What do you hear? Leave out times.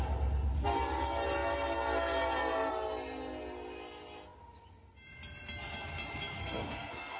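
Nathan K5LLA five-chime locomotive horn sounding a series of long blasts and one short blast, each a loud sustained chord. A low locomotive rumble lies under the first blasts.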